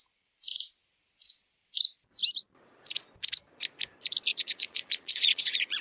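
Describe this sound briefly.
White wagtail calling.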